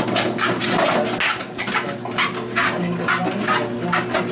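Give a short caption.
English bulldog panting hard and snorting while it walks on a running treadmill.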